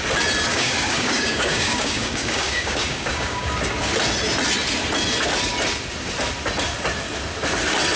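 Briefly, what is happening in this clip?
Freight train cars rolling past close by: a steady rumble of steel wheels on rail with clickety-clack as the wheel trucks cross rail joints, and a few brief faint high squeals from the wheels.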